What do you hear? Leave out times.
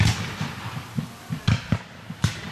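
Scattered black-powder musket fire: about ten irregularly spaced sharp pops, each with a low thump, over a steady outdoor background.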